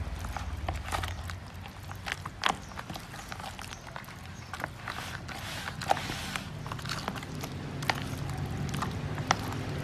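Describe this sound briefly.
Raw chicken feet being mixed in a plastic bowl of batter: irregular clicks and clacks as the feet knock together and against the bowl, over a low steady hum.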